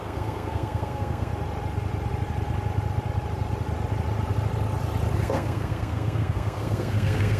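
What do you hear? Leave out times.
Motorbike engine running steadily while riding.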